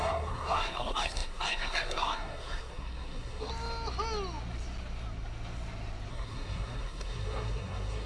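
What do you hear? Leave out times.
Inside a four-wheel-drive bus on a rough bush track: the engine drones low and steady, its note stepping up and down a few times, under passengers' excited chatter and laughter.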